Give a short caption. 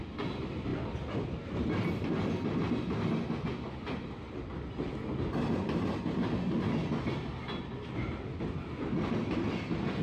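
Slow CSX coal train's freight cars rolling past, wheels clacking over the rail joints.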